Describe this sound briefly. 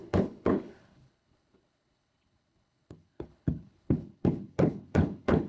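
Hammer driving spiral nails into a metal carpet trim strip.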